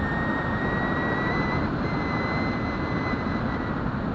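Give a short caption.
Bixler RC plane's electric pusher motor whining steadily, its pitch drifting gently up and down with the throttle. Heavy wind rush over the onboard camera's microphone runs under it.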